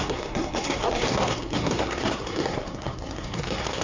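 Clear plastic packaging of a diamond painting kit crinkling and rustling in the hands as it is handled and opened, an irregular run of small crackles.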